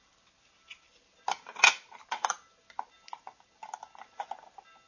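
Black plastic cover of a Proxxon TBS 12 drill press head being fitted onto its aluminium housing, clicking and knocking against the metal in a string of short taps, the loudest about two seconds in.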